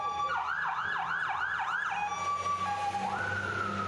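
Hook-and-ladder fire truck's siren passing close. Steady high tones give way to a fast yelp of about three sweeps a second, then a quick rise into a long, slowly falling wail, over the truck's engine rumble.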